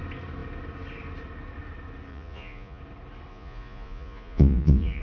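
Wooden ajrak printing block struck by hand onto cloth on a padded printing table: three dull thuds in quick succession near the end, over a steady low rumble.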